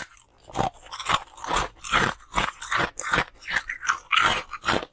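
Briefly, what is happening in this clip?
Close-miked crunching of ice being bitten and chewed: a dense run of sharp crunches and cracks.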